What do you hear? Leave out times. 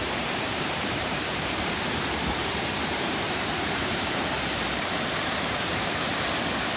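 A waterfall's water rushing, an even, unbroken roar of falling water.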